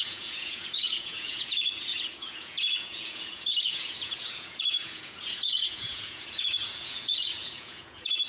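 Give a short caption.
Budgerigars chattering and warbling continuously: a dense, unbroken stream of quick chirps and squawky notes.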